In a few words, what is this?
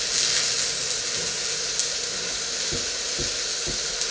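frying pan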